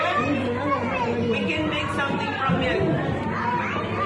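Many voices talking over one another: a roomful of young children chattering.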